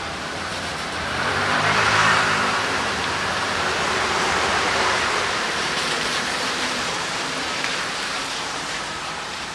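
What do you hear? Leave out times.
Steady hiss of rain on a city street.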